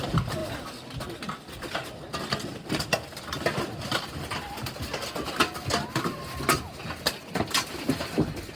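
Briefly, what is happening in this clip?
Steel armour and weapons clanking and knocking over and over in a close armoured melee, with irregular sharp metal impacts.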